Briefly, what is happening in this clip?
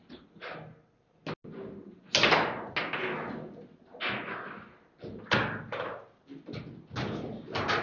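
Table football (foosball) being played fast: an irregular run of sharp knocks and clacks from the ball being struck by the rod-mounted players and bouncing off the table walls, with a few louder slams.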